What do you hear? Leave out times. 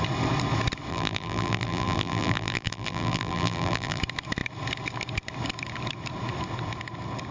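Case IH 1680 combine's threshing section running at harvest: the rotor and grain augers turning, with a steady low hum, a steady whine, and a dense rattle of wheat, straw and chaff pelting the metal.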